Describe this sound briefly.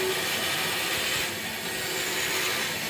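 Band saw running and cutting a curve through a thick stack of plywood, a steady loud saw noise.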